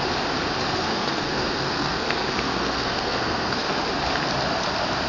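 Steady rain falling on floodwater and foliage: an even hiss with scattered sharp ticks of single drops.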